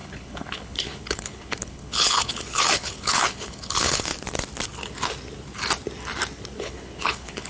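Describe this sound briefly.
Close-miked chewing of crisp shrimp tempura batter.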